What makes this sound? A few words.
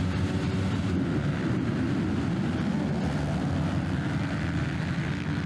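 motorcycles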